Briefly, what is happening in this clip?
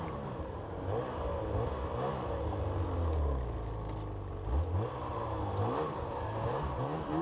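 Lynx Boondocker 3700RE snowmobile's Rotax 800R E-TEC two-stroke twin engine revving up and down again and again as it is ridden through deep snow.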